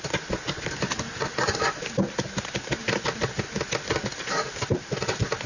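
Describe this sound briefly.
Hands kneading wheat-flour (atta) dough: irregular soft pats, squishes and light knocks.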